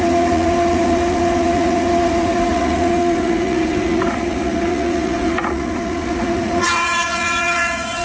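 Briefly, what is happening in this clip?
Trotec Q400 laser engraver running a job on a pine board: a steady machine hum.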